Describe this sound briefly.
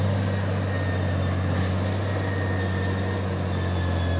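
Caterpillar D6D crawler bulldozer's diesel engine running hard as it pushes earth.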